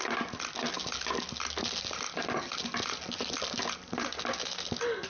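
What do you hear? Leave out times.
Homemade motor-driven airsoft gun: its small hobby motor hums steadily.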